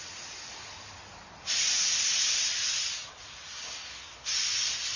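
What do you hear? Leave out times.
Small steam locomotive approaching, blowing steam from its cylinder drain cocks.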